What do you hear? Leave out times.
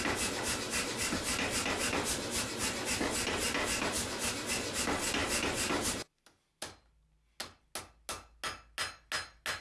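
Say-Mak power hammer pounding a hot steel bar in rapid, evenly spaced blows over a steady mechanical noise, drawing out the hook's taper.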